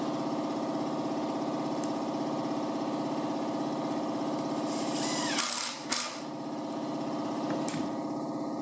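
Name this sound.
machine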